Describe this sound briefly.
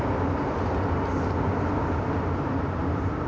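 Running noise of a Hong Kong MTR M-Train EMU heard inside a moving car.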